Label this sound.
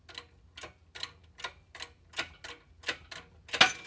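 hydraulic press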